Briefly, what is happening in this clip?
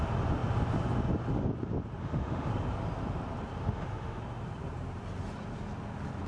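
1999 GMC Sierra's 4.3-liter Vortec V6 running through a Gibson cat-back exhaust while driving, heard from inside the cab.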